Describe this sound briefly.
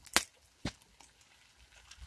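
Small wood campfire crackling under a frying pan.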